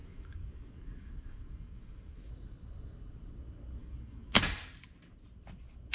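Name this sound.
air rifle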